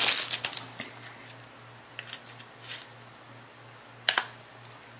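Clear plastic bag crinkling as it is pulled off a Baofeng UV-5RE handheld radio, then small clicks and taps as the radio is handled, with one sharp click about four seconds in.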